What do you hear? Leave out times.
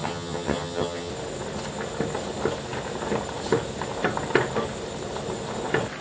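Kitchen cooking sounds: a run of clicks, clinks and knocks of cookware and utensils.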